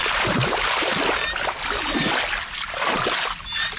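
Hands splashing and sloshing through shallow muddy water in irregular splashes while groping for fish, thinning out toward the end.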